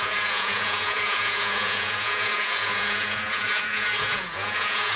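Hand-held stick blender running steadily at full speed as it purees a soup.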